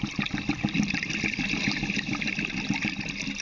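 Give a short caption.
Underwater sound through a camera housing: a steady watery hiss.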